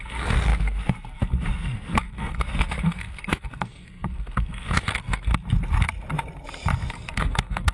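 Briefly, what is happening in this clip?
Underwater sound through a camera housing, typical of a scuba diver's regulator breathing.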